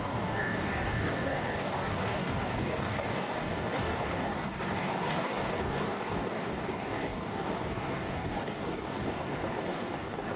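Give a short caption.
Caterpillar 631E wheel tractor-scrapers loading: a heavy diesel engine works hard under load while the bowl's cutting edge scrapes through soil and rock. Loud and steady throughout, with thin squealing tones that come and go over the rumble.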